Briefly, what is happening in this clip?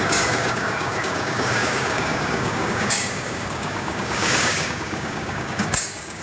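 High-speed sachets-into-bag powder packing machine running, a steady mechanical din with a regular cycle.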